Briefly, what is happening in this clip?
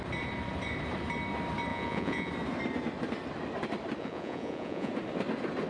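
A train passing close by, led by a BNSF Dash 9 diesel locomotive.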